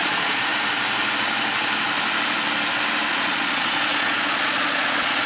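Food processor motor running steadily at speed, puréeing cucumber, avocado and Greek yogurt into a smooth soup; a loud, even whir over a steady motor hum.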